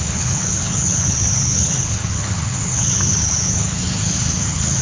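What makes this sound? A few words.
cicadas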